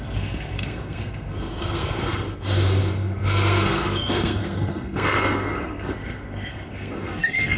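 A lifter's forceful breaths through the nose while bracing over a loaded barbell before a heavy deadlift: two loud breaths, about three and five seconds in, then a brief sharper sound near the end, over a low steady hum.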